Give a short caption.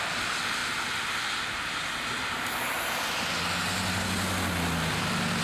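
Cars and SUVs driving through deep standing water on a flooded road, their tyres throwing up heavy spray: a loud rushing hiss that swells as each vehicle passes.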